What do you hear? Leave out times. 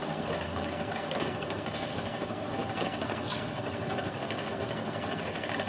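Steady mechanical hum of a running motor, with a few short clicks and taps from a screw being worked out of the air conditioner's plastic front cover.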